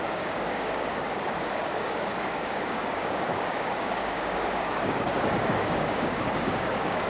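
Steady rush of fast river water running over the rocks of rapids, a little louder and fuller in the low end from about four seconds in.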